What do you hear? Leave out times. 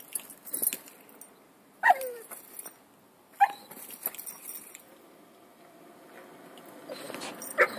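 Dogs meeting through a chain-link fence: a few short, high yips and barks, one of them sliding down in pitch like a whine, with scuffling noise between them.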